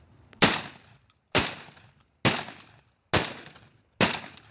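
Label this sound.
shotgun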